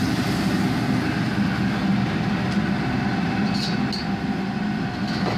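Loud, steady roar of a commercial kitchen's cooking range, with two light clicks about three and a half seconds in.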